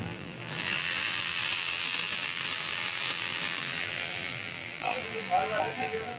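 Water poured into a hot wok of oil-fried dried peas and potatoes, giving a loud sizzle about a second in that slowly dies away over the next few seconds. A sharp knock of the spatula on the pan comes near the end.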